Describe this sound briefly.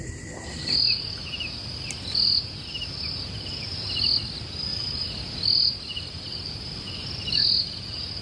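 Night insects chirping.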